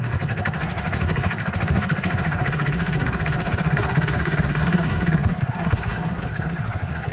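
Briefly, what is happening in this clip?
Small four-wheel-drive diesel dumper's engine running as it drives, with a fast, even knocking beat.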